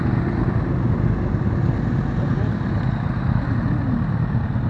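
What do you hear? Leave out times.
Several sport motorcycles with their engines running as they ride slowly past in a line.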